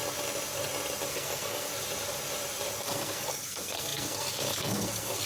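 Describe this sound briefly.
Kitchen tap turned on and running into a steel sink while a metal pot is rinsed under the stream.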